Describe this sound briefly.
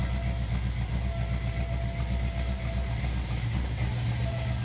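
A box Chevy's engine idling with a steady deep rumble.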